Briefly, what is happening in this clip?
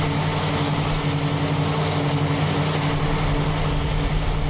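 Claas combine harvester running while harvesting.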